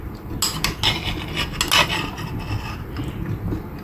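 Metal spoon clinking and scraping against a ceramic bowl of rice and pork: a handful of light clicks over about the first two seconds.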